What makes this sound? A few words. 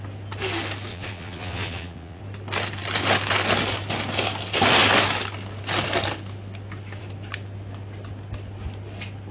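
plastic wrapping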